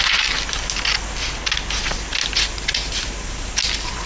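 Scissors cutting through a sheet of paper: a run of faint, irregular snips with light paper rustling.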